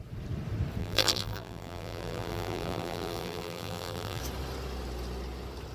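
Hummer H3's 3.5-litre five-cylinder engine running as the truck drives off-road, with a sharp knock about a second in.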